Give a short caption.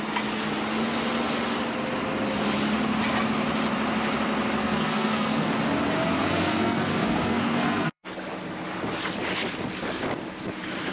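Lobster boat engine droning steadily under heavy wind noise on the microphone and waves slapping the hull.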